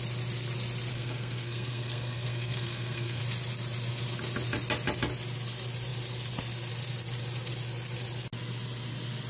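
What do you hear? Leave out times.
Onion and carrot frying in hot oil in a pan, a steady sizzle.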